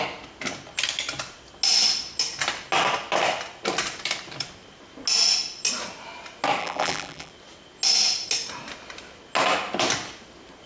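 Hand ratchet clicking in short bursts as lug nuts are run down and snugged onto a wheel.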